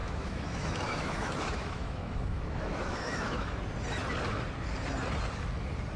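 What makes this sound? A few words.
RC car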